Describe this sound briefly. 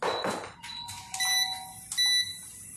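Induction cooktop's control panel beeping as its buttons are pressed.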